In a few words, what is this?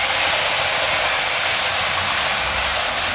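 model train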